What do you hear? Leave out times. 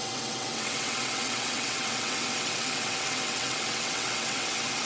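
Metal lathe running at full spindle speed while a turning tool takes a light cut along a steel arbor. It is a steady machine whine with cutting noise underneath, and the cut throws stringy chips.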